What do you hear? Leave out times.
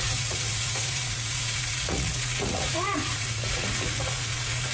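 Zucchini pieces sizzling in a hot frying pan, with scattered light knocks as pieces are tipped in and stirred.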